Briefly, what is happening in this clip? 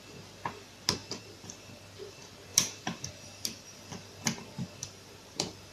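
Light, irregular metal clicks of a hook pick working the pins of a brass Arrone pin-tumbler cylinder lock held under a tension wrench, about ten clicks spread unevenly over the stretch.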